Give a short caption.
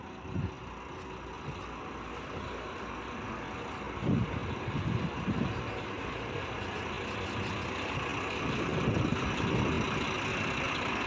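A Volvo 9400 coach's rear-mounted diesel engine idling steadily, growing louder as it is approached from the front.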